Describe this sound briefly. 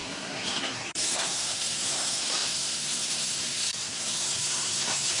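Char kway teow stir-frying in a hot wok, sizzling, with a metal spatula scraping and clinking against the wok.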